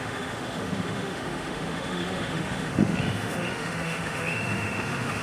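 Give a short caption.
Road traffic in a jam: vehicle engines running with a steady rumble of noise.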